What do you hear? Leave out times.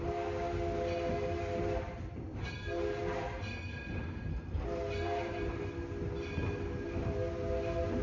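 A steam locomotive's chime whistle sounds a multi-note chord in four blasts, long, long, short, long, the standard signal for a grade crossing.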